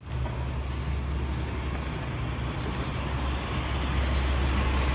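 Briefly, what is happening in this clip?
Street traffic with buses passing: bus engines running and road noise, broken by two brief dropouts.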